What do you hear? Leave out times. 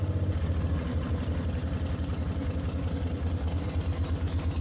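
Stroked 74-cubic-inch Harley-Davidson V-twin running through period aftermarket twin-stack exhaust pipes.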